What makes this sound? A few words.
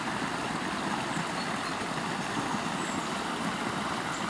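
stream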